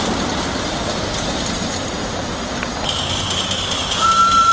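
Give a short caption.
Miniature ride-on railway trains running: a small locomotive's motor whines.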